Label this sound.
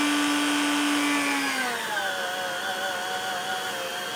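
rotary tool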